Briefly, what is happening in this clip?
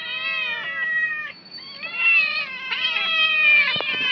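Several kittens meowing over and over, short high-pitched meows overlapping one another, as they beg for food.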